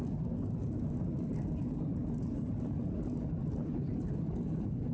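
Steady engine noise heard inside the cabin of a Boeing 737-700, its CFM56-7B turbofans running at high power as the jet rolls down the runway for takeoff. The noise is loud and even, a deep rumble with no change in pitch.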